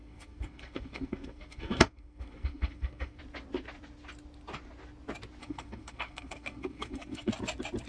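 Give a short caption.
Small clicks and rattles of a hex driver and metal RC crawler parts as screw pins are driven in to fasten the drive shafts, with a few louder knocks from the chassis being handled.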